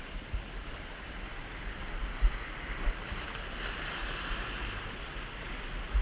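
Sea surf surging and washing over a rock ledge, a steady rushing wash, with a few brief low thumps of wind on the microphone, the biggest one near the end.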